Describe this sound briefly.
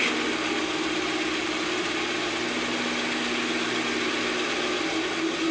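Beaver 3300 bandsaw with a 1.5 hp motor and a 3-tooth-per-inch blade.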